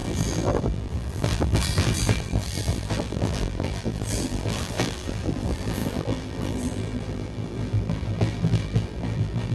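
Passenger train coach running through a station yard, heard from its open doorway: a loud, steady rumble with irregular clacking of the wheels over rail joints and points.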